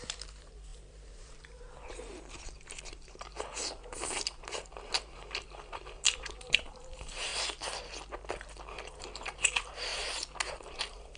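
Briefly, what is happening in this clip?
Close-up eating sounds: biting and chewing spice-coated grilled meat pulled off skewers, a dense run of small crunches and wet clicks over a low steady hum.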